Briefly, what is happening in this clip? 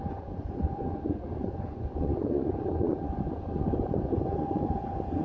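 Engine of a small harbour workboat, a bilge-water collection vessel, running on the river.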